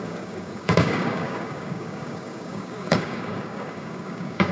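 Fireworks aerial shells bursting: a sharp bang about a second in, another about three seconds in, then a quick run of bangs near the end.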